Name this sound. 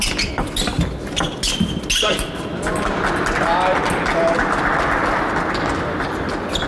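table tennis rally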